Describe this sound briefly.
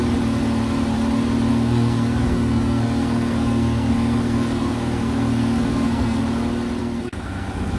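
Outboard motor running steadily, driving a wooden boat through the water.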